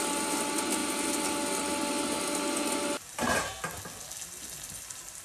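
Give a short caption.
Electric mixer grinder running steadily while it grinds whole spices into garam masala powder.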